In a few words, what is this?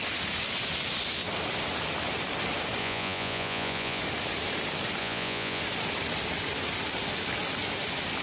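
water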